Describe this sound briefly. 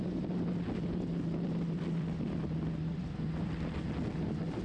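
Suzuki GSX-R1000 inline-four with an Akrapovic full exhaust running under way.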